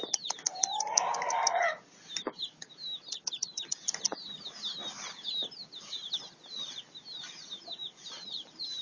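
Young chicks peeping: a continuous string of short, high, falling peeps, several a second. About a second in, a louder, noisier sound lasting under a second stands out over them.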